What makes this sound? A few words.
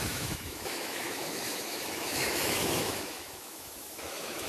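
ocean waves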